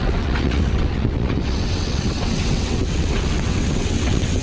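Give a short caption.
GE D10E-250 diesel locomotive's horn sounding three pairs of short blasts on one note.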